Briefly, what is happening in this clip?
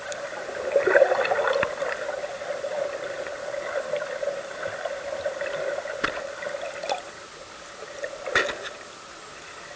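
Underwater ambience as picked up by a camera submerged in the sea.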